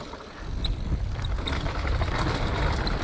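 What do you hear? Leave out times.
Mountain bike rolling downhill on a dirt forest trail: tyre noise and the bike's frame and parts rattling over bumps.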